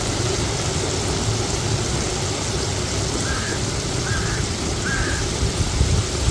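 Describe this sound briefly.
Baby corn, enoki mushrooms and chilies simmering in sauce in a wok, a steady sizzling hiss over a low rumble.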